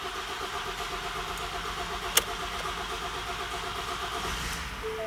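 Ford Tourneo Custom's EcoBlue diesel cranking over on the starter with even pulses, its freshly changed fuel filter still holding air; near the end it briefly fires and runs. A dashboard warning chime starts just before the end.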